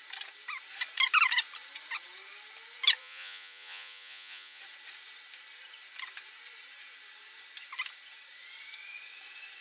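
Kitchen knife slicing a red bell pepper into strips on a wooden cutting board: scattered sharp clicks of the blade meeting the board, the loudest about two and a half seconds in, with faint squeaks of the blade through the pepper's skin.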